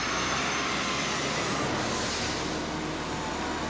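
Jet airliner passing low overhead with its landing gear down on approach: a steady roar from its engines, swelling and turning hissier about halfway through.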